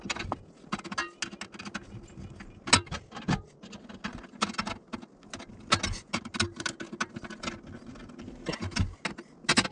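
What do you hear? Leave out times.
Screwdriver tightening the small screws of a generator interlock kit on a steel breaker-panel cover: irregular metal clicks and light scrapes, a few of them sharper and louder.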